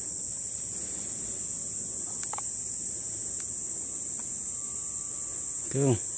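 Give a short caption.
Steady, high-pitched chorus of insects singing without a break, with scattered light crackles of leaves and twigs as people move through the brush.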